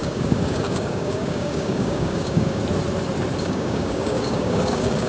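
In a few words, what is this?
wind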